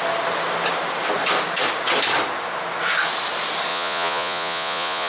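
Nose Electric Railway train standing at a platform before departure: its doors close with a few sharp clunks about one and a half seconds in, followed by a short hiss of compressed air, over a steady low hum from the stopped car.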